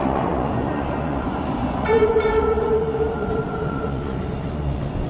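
TTC Bombardier T1 subway train rumbling as it runs into the station along the platform, with one horn blast that starts suddenly about one and a half seconds in, is loudest for under a second and then fades.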